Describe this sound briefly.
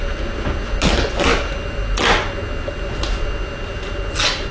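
Duct tape being pulled off the roll and torn into short strips: a series of quick rasping rips, about nine in all.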